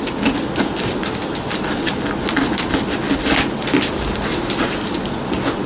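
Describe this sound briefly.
Hands working at the taped top of a cardboard shipping box, opening it: irregular scrapes, taps and crackles of tape and cardboard.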